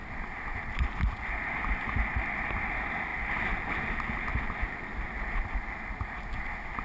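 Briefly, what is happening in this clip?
Mountain bike riding over a rough gravel track: a steady rumble of tyres and wind buffeting the microphone, broken by sharp knocks and clatters as the bike hits bumps.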